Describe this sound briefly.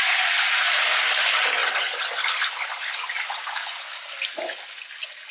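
Chicken bone broth being poured out of a tipped roasting pan in a steady stream.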